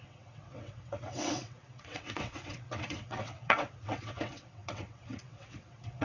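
Pestle grinding a wet chili spice paste in a cobek mortar, the paste already turning soft: irregular scrapes and knocks, the loudest about three and a half seconds in.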